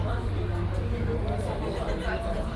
Ljubljana main station - cafe ambience
coffee break a Ljubljana main station
(Sony PCM D50, OKMII)
Ljubljana, Slovenia